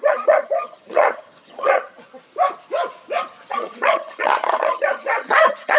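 A dog barking in quick, short repeated barks, two or three a second, louder near the end.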